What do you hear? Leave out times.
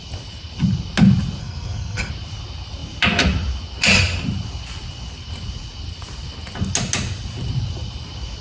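A torque wrench tightening a brake caliper mounting bolt to 28 foot-pounds: scattered sharp metallic clicks at an uneven pace.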